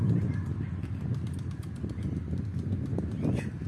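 Domestic pigeons cooing close by: a low, continuous sound, with a man's voice counting briefly near the end.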